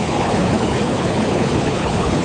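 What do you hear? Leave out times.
Fast mountain river rushing over rocks and rapids: a loud, steady wash of white-water noise.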